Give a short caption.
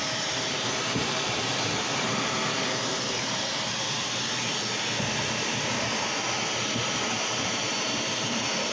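Upright vacuum cleaner running steadily, with a faint whine over its even noise.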